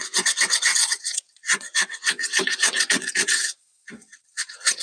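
Edge of a ruler scraped back and forth along the top of a steel bench vise jaw to clean it, in quick scraping strokes of about seven a second. The strokes come in three runs with short pauses between.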